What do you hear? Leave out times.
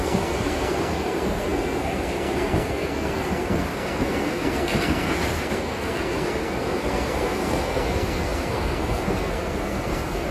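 Inside a moving New York City subway car on the 1 line: the steady low rumble and rattle of the train running on the track.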